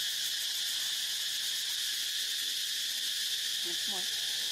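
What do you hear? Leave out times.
Steady, high-pitched insect chorus droning without a break.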